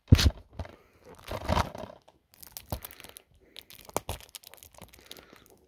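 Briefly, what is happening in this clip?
Plastic shrink-wrap being torn and crinkled off a DVD case, in irregular bouts of crackling separated by short pauses.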